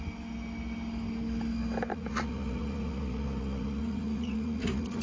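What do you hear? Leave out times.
Ford F550's 6.7 Power Stroke diesel running steadily at idle, with a steady hum over the low engine drone.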